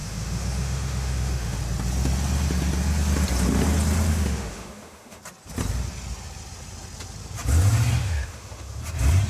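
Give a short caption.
Jeep CJ-5's engine running under load as it crawls over boulders, the revs rising and falling unevenly with the throttle.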